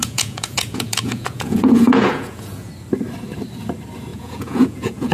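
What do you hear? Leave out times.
Two wooden sticks knocking and rubbing together as they are worked into a notched cross joint, a string of sharp wooden clicks and knocks with scraping between them.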